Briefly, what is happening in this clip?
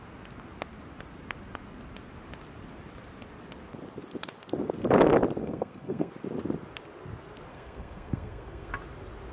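Wood campfire crackling under a hanging camping kettle, sharp pops over a low hiss.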